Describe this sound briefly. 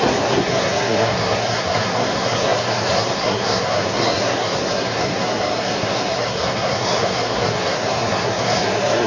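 Steady machine hum and drone at an even level, with several low steady tones and no distinct clicks, bells or impacts.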